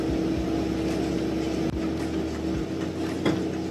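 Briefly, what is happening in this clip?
Steady low electrical hum of room tone, with a few faint soft ticks scattered through it.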